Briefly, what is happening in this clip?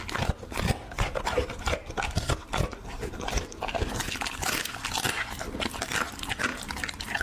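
Large dog chewing raw chicken with the bones in, chicken feet included, close to a microphone.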